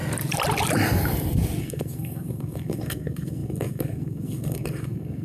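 A hand splashing in shallow seawater for about two seconds, with a few sharp clicks. Then only faint scattered ticks over a low steady hum.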